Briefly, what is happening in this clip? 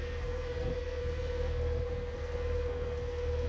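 Narrowboat diesel engine running slowly, a steady low rumble with a steady hum over it. Occasional gusts buffet the microphone.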